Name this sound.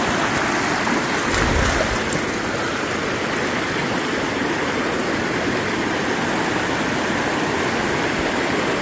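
waterfall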